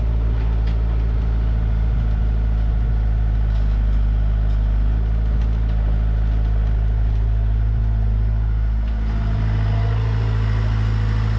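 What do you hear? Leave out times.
Komatsu PC60 excavator's diesel engine running steadily as the machine digs and loads.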